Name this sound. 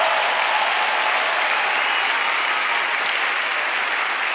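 applause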